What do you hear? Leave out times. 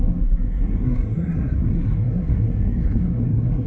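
Steady rumble of an airliner's engines and rushing air heard inside the passenger cabin.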